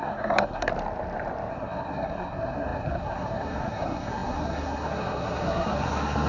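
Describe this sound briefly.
Steady rush of riding on a wet road, tyres on water and wind over the camera microphone.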